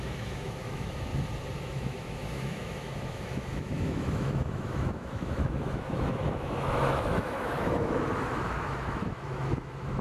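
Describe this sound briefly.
A 4x4's engine running steadily while driving over desert sand, with a low drone under continuous tyre and wind noise.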